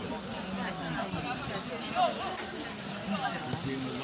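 Indistinct voices calling and shouting across a football pitch, with a few short sharp knocks, the last one near the end.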